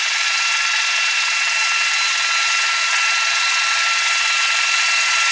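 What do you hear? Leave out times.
Hydrophone recording of a sailboat's engine and propeller underwater: a steady mechanical buzz with several high steady tones over a hiss, slowly growing louder.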